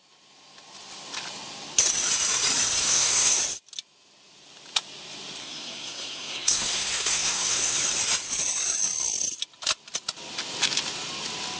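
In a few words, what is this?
circular saw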